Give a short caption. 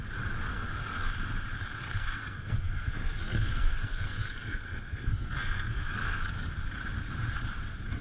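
Skis running and carving on the piste, with wind buffeting the camera microphone.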